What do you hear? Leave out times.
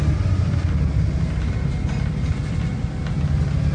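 Volvo B7RLE single-deck bus heard from inside the saloon while under way: the six-cylinder diesel and ZF automatic gearbox give a steady low drone with a faint thin whine above it.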